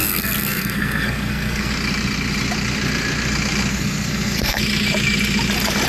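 A steady low engine hum, with one sharp knock about four and a half seconds in.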